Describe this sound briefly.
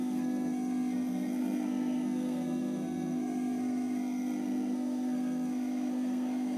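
A steady, loud machine hum.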